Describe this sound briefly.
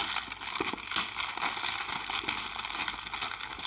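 Clear plastic shrink wrap being torn off a cardboard box and crumpled.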